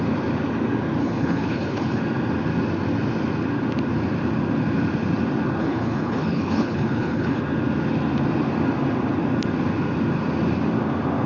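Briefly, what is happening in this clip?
A motor vehicle's engine idling steadily, a low even hum that holds level with no revving.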